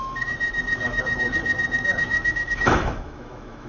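DLR B07 Stock passenger doors closing: a high-pitched door warning sounds in rapid, even pulses for about two and a half seconds, then the doors shut with a single loud thud about three seconds in.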